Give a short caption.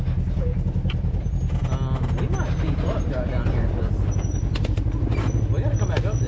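Side-by-side UTV engine running steadily at low speed while the machine crawls over a rocky, rutted trail. Scattered knocks and clatter come from the tyres and chassis working over the rocks.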